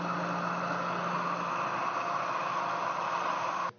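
Stick (immersion) blender motor running steadily in a glass mason jar, blending oil, shallots and spices into a creamy emulsified sauce. It cuts out for a moment near the end and starts again.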